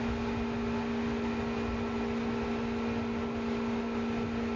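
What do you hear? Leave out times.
Seibu 2000 series electric train running at steady speed, heard from inside the car: a loud, steady motor whine over the rumble of the wheels on the rails.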